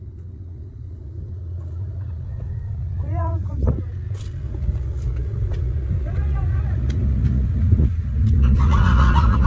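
Horse's hooves striking the ground as it is led out walking, irregular knocks that grow denser and louder near the end as it reaches the concrete, over a steady low hum.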